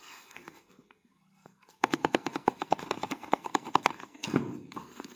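A cardboard parcel sealed with clear packing tape being handled, with light rustling, then rapid crackling starting about two seconds in and again near the end as the tape is worked at.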